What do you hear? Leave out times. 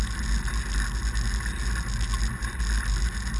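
Fatbike riding over a packed-snow path: a steady low rumble of wind buffeting the camera's microphone mixed with the fat tyres rolling over snow.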